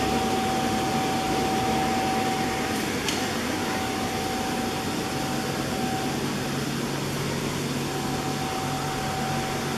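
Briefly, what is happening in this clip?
Electric inflator blower running steadily with a constant fan rush and hum as it blows air into an inflatable spray booth.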